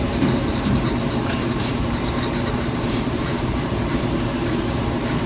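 Pencil writing on a paper worksheet: faint scratching of the lead over paper as a few words are written out by hand.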